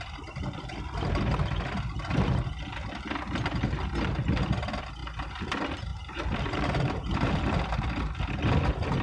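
Car driving on a wet road, heard from inside the cabin: a steady low rumble of engine and tyres, uneven in loudness, with a few brief knocks.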